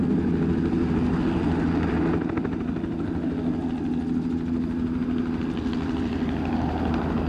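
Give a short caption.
Bell 206 JetRanger helicopter's single turbine engine and two-bladed rotor, flying a low crop-spraying pass.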